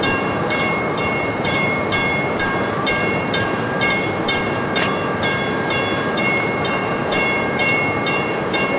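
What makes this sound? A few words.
engine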